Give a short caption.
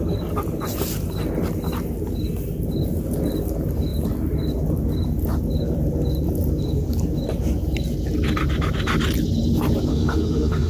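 Belgian Malinois chewing a raw whole chicken, with wet smacking and crunching of bone in many quick sharp cracks, while it pants hard after exercise.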